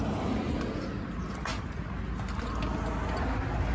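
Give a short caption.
Background noise of a noodle stall's cooking counter.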